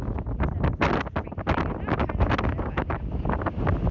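Strong wind buffeting a phone's microphone: loud, gusty noise that surges and drops many times a second.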